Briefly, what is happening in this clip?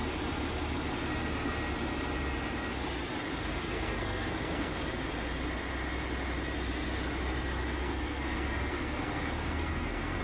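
Truck engine running with road noise, heard from inside the cab while driving slowly in traffic: a steady low rumble that swells and eases a little.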